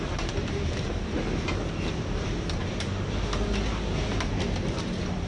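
Knife slicing guava on a plastic cutting board, the blade striking the board in irregular sharp clicks, about two a second.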